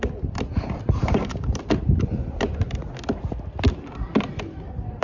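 A cat clawing at a carpet-covered board: irregular claw taps and scratches, a dozen or more sharp strokes unevenly spaced.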